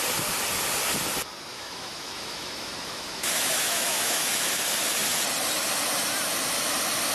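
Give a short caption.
Steady rush of water from the low check-dam cascade on the Kaveri river.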